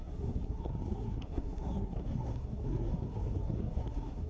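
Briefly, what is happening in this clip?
Bass boat under way at speed: the outboard motor's steady whine over heavy wind buffeting on the microphone and the rush of water past the hull.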